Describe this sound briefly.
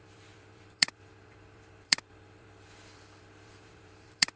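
Computer mouse clicking.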